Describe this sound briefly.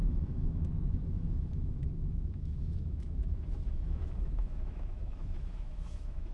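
Steady low tyre and road rumble inside the cabin of a moving Nissan Leaf electric car, with no engine note.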